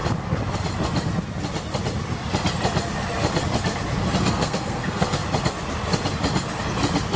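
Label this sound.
train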